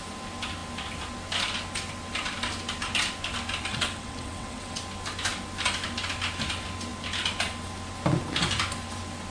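Irregular light clicking and tapping in short runs, over a steady low electrical hum, with a slightly louder knock about eight seconds in.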